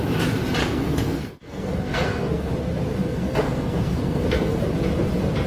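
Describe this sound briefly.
Commercial kitchen noise: a steady, loud rush of the extraction hood and gas burners, with a few sharp clanks of metal utensils against large steel pots.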